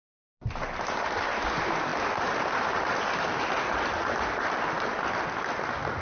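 Audience applauding: many hands clapping in a dense patter that starts abruptly just under half a second in and eases off slightly toward the end.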